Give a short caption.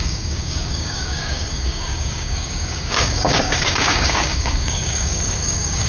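Bursts of rustling banana leaves as the banana plant is worked.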